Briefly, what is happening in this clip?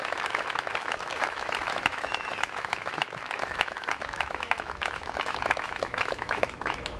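Audience applauding.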